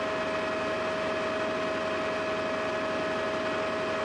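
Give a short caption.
Class 68 diesel-electric locomotive's Caterpillar V16 diesel running loud and steady at a standstill, with a steady high whine over the engine drone.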